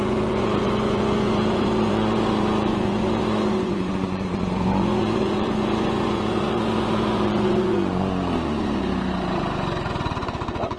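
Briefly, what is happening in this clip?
1987 Lawn-Boy 8243AE's two-stroke OMC F-series engine running at a steady speed.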